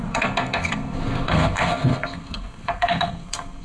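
Irregular light clicks and taps of a circuit board and a new electrolytic capacitor being handled as the capacitor's leads are pushed into the board's holes.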